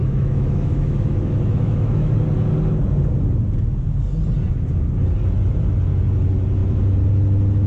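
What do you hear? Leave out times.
1985 GMC 3500's 6.2-litre Detroit Diesel V8 running under load while driving, heard from inside the cab.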